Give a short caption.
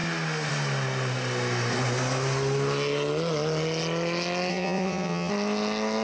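Peugeot 106 slalom car's engine revved hard, its pitch climbing and dropping over and over as the driver works the throttle and gears through the cone chicanes.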